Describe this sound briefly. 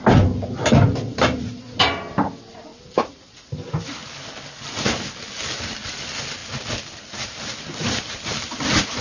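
Handling sounds with no machine running: a series of knocks and clunks at the grinding machine.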